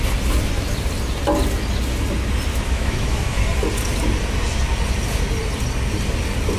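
Steady low rumble of wind buffeting the microphone outdoors, with a faint background hiss and one or two small knocks.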